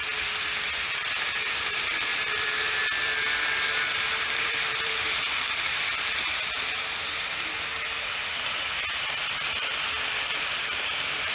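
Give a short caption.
N-gauge model electric trains running on track: a steady hiss of motor and wheel noise, with a faint motor hum that swells and fades as the trains pass.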